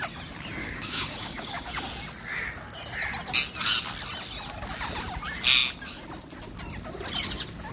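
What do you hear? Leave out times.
A large flock of rose-ringed parakeets: bursts of wing flapping as birds land and take off, mixed with many shrill, repeated screeching calls.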